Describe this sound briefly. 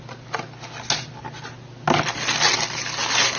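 Packaging being handled: a cardboard box knocked and slid open, and a plastic bag crinkling and tearing as a wireless alarm keypad is unwrapped. The crinkling comes in two spells.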